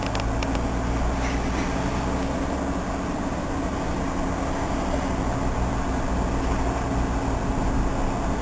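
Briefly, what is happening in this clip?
Engine and road noise of a moving vehicle, heard from inside its cabin.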